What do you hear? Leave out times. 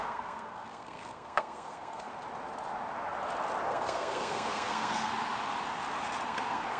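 Road traffic noise from car tyres passing.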